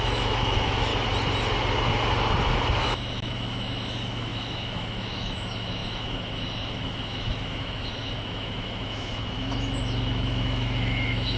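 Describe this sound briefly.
Rural outdoor ambience: low rumble under a steady high-pitched drone.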